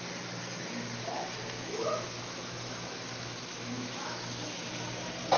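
Meat and onions sizzling steadily on a plough-disc griddle over a gas burner, with a low hum underneath. A single knock comes just before the end.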